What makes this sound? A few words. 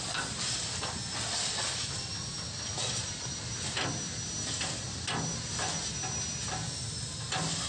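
filter wrench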